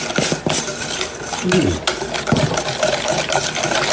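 Metal wire whisk beating a runny filling in a glass mixing bowl: a rapid, irregular ticking of the wires against the glass.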